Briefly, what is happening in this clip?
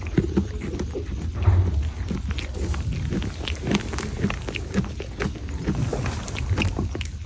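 A sheep chewing hand-fed treats close to the microphone: a run of irregular crisp crunches and clicks.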